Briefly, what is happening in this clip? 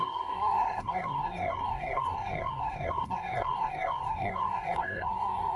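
Ambulance siren.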